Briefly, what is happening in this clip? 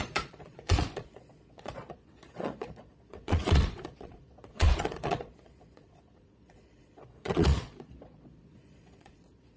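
A push-down vegetable chopper's hinged lid pressed down again and again, forcing onion through its grid blade, each press a sharp knock.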